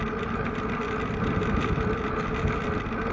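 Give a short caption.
Vehicle engine running at a steady, unchanging pitch, with a dense low rumble.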